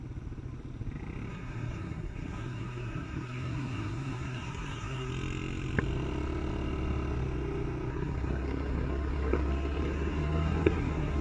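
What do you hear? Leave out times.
ATV engine running as the quad rides along a rough dirt trail.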